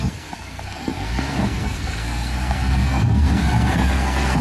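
A 2021 Jeep Gladiator's engine pulling under throttle as the truck climbs out of a ditch, growing steadily louder as the driver feeds in gas. There are a few dull low thumps along the way.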